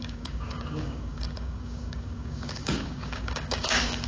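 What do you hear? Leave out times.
Plastic 3x3 Rubik's cube being turned by hand, its layers clicking and clacking.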